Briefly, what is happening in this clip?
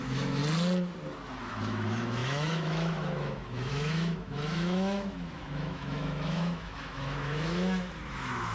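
A car engine revved hard again and again.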